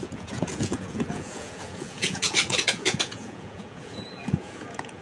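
A cardboard packing box being opened and handled: its flaps and inner box rustle and scrape, with scattered knocks. A denser run of rustling comes about two to three seconds in.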